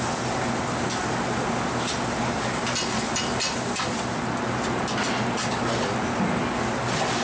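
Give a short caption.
Meat sizzling on a flat-top griddle while metal spatulas scrape and click against the steel, turning and chopping it, over a steady low hum from the kitchen's ventilation.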